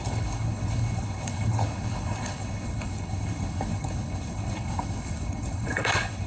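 Wooden chopsticks picking and scraping at sticky melted rice cake on a waffle maker's nonstick plate: faint soft scrapes and small ticks over a low steady hum, with one sharp click about five and a half seconds in.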